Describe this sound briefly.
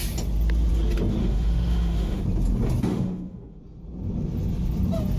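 1973 Diamond Reo dump truck's gasoline straight-six engine running as the truck drives, heard from inside the cab.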